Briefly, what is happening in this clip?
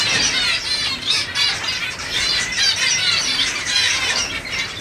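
A continuous chorus of short, overlapping chirps from many zebra finches calling at once.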